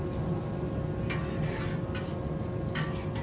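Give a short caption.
Noodles and bean sprouts frying in a wok over a steady, loud gas-burner rush with a constant hum.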